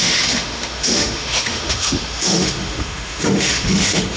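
An Airman PDW280 diesel welding generator's engine running, with irregular sharp clicks and knocks over it.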